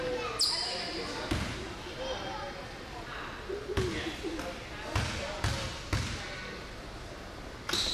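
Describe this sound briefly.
Basketball bouncing on a gym floor.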